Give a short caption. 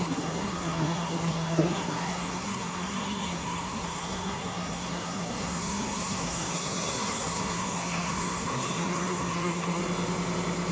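Flatbed tow truck's engine running steadily, a low unchanging hum.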